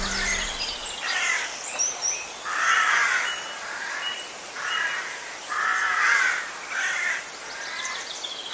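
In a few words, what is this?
bird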